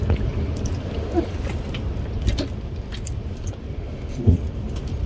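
Raw squid being pulled apart by hand on a stainless steel sink drainer: scattered soft wet handling sounds and light clicks against the metal, over a low steady rumble.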